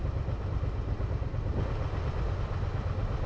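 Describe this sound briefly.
Steady low rumble of wind and road noise on the microphone of a bicycle being ridden along city streets, without a break and without any clear single event.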